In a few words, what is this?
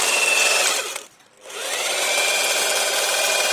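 grout gun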